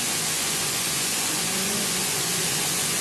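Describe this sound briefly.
Loud, steady drone of blast furnace cast house machinery, several held tones with one that pulses on and off.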